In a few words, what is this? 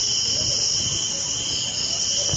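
insects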